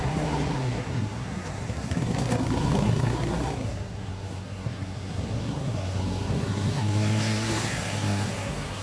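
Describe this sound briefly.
Street traffic: motor vehicle engines running and cars passing close by, the sound growing louder and swelling several times as vehicles go past.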